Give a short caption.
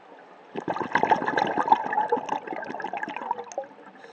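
Scuba diver breathing through a regulator underwater.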